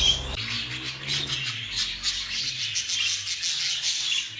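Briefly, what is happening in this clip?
Many budgerigars chattering and squawking at once, a dense, continuous flock chatter.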